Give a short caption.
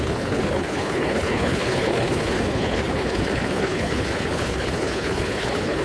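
Storm surf breaking on a sandy shore, a steady rush of waves, with strong wind buffeting the microphone as a low rumble.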